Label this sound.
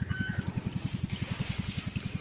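engine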